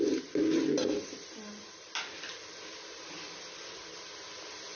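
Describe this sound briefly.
Green chillies and whole spices sizzling in oil in a metal pot, with a steady hiss.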